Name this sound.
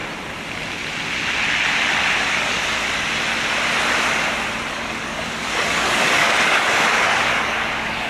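waves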